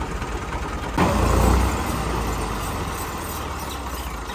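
Massey Ferguson tractor's diesel engine running at idle while its tipping trailer's bed comes down, with a sudden louder surge about a second in that lasts under a second.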